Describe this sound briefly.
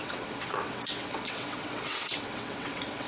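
Close-up eating sounds of shabu-shabu: scattered light clicks of chopsticks and dishes with soft chewing.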